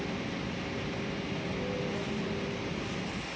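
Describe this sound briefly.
A CNC diamond grinding machine for car glass running.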